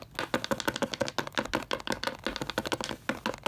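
A plastic Littlest Pet Shop figurine tapped repeatedly on a tabletop as it is hopped along to make it walk, giving a quick run of small clicks, several a second.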